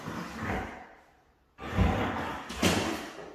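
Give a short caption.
A Siberian husky play-fighting with a puppy on a laminate floor: sudden thumps of paws and body hitting the floor.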